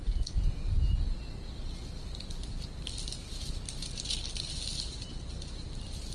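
Dry leaf litter crackling and rustling as Sykes's monkeys move over it, thickest from about two and a half to five seconds in. A few dull low thumps about half a second in are the loudest sounds.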